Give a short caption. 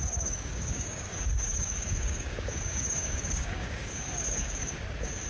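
Insects trilling in grassland.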